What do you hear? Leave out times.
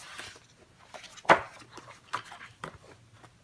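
Handling noises as a paper notebook is worked into a leather folio cover: brief rustling and soft taps.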